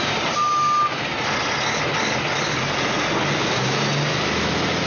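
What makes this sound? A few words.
truck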